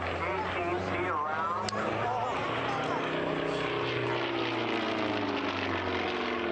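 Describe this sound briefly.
Propeller aerobatic plane's engine droning overhead during a smoke-trailing display, its pitch sliding up and down as it climbs, turns and dives.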